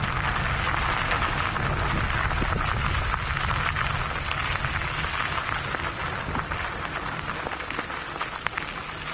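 Wind buffeting the microphone of a moving camera as a steady low rumble, with tyres crackling over a gravel road. It eases off gradually over the second half.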